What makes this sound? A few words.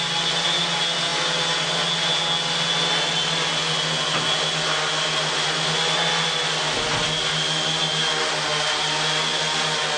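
quadcopter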